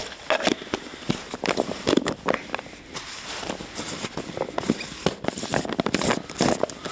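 Irregular clicks and rattles of 0.68-calibre balls knocking about inside a clear plastic tub as it is handled.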